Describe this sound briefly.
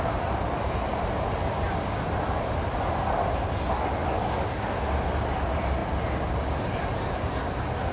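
Inside a Hyundai Rotem R-Train electric multiple unit running at speed: steady low rumble of the wheels on the rails and the running gear.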